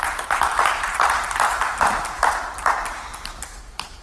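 Scattered hand claps from a few people in the congregation, several a second and irregular, thinning out toward the end.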